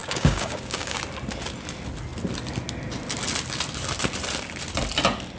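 Foil Pop-Tarts wrapper being handled and opened, crinkling with a continuous run of small crackles.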